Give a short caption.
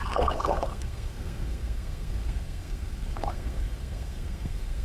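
A pike striking a topwater lure at the surface.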